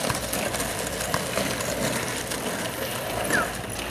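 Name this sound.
skateboard wheels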